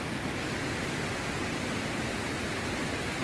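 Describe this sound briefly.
Štrbački buk, a wide tiered waterfall on the Una river, pouring over its falls: a steady, unbroken rush of falling water.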